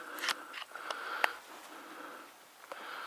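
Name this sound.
breathing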